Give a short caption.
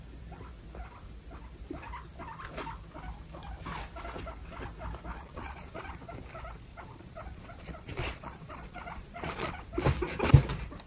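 Guinea pig eating hay: a steady run of small crunches and crackles as it chews and tugs the stalks.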